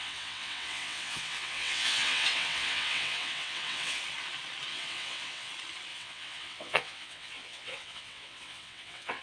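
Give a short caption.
Potato-and-rice batter sizzling on a hot iron tawa over a wood fire as it is ladled on and spread into a chhilka roti.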